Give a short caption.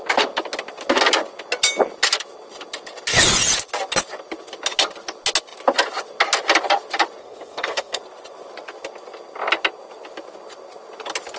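Scattered knocks, clicks and rustles of someone moving about and handling tools and timber in a workshop.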